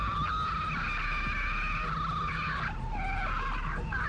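A long, high-pitched squealing scream heard over a police radio recording, said to be the call of a Sasquatch. The shriek is held with a steady pitch, falters about three seconds in and picks up again, over a low electrical hum.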